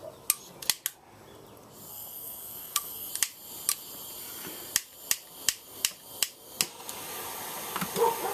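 A propane hand torch on a disposable bottle hisses as gas flows from its open valve, while a handheld lighter is clicked again and again, about a dozen sharp clicks, until the torch lights. Near the end the flame is burning with a steady rushing noise.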